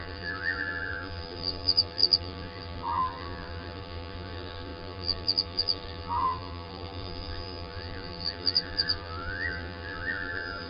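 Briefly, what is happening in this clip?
A night chorus of frogs calling at a waterhole.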